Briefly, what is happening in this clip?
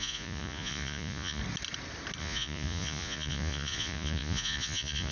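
Bicycle riding along a road: wind rumbling on the microphone, with repeated bursts of light metallic rattling and ticking from the bike.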